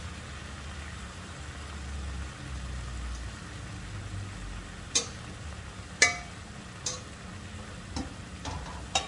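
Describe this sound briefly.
Chicken pieces sizzling as they fry in a pan, with several sharp clinks of a utensil against the pan.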